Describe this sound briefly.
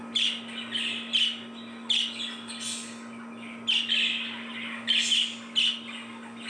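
Budgerigars chirping and warbling in a fast, busy stream of short chirps.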